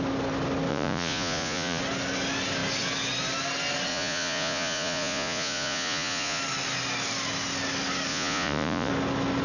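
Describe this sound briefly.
A fire apparatus engine running steadily at one constant pitch.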